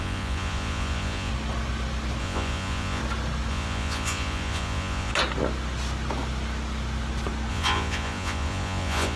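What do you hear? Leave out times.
Corrugated steel roof of a shipping container popping and clanking as it flexes under someone's footsteps. The roof is not yet stiffened by the centre angle iron.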